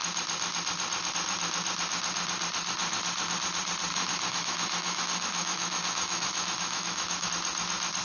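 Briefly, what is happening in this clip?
Radial shockwave therapy handpiece firing a rapid, even train of sharp clicks as it delivers shock pulses through gel into the calf. The pulse rate and level hold steady throughout.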